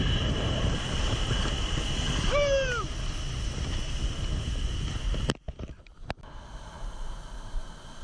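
Strong wind buffeting the camera microphone over breaking surf and water washing up the beach. A short falling cry comes about three seconds in, and past the middle the noise cuts out abruptly for about a second with a few clicks.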